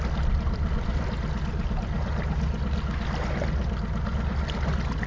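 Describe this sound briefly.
Boat motor running steadily with water rushing and splashing along the hull.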